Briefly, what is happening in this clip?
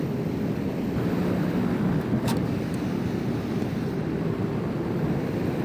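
Electric hovercraft's four brushless motors spinning 3D-printed compression propellers: a steady rushing drone of driven air with a faint hum.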